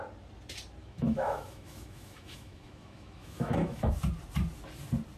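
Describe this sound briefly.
Paintbrush rubbing and knocking against wooden cabinet shelves and the paint tray.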